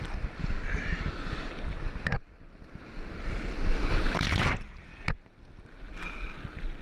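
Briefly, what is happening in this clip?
Whitewater rushing and splashing against a kayak's deck, heard from a deck-mounted action camera, with paddle strokes.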